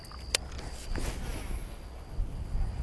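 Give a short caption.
An insect trilling steadily at a high pitch, the trill broken into short stretches.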